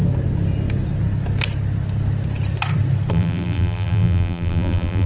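Steady low rumble, with a few sharp clicks and crackles from a plastic squeeze bottle of fabric dye being squeezed onto a tied shirt.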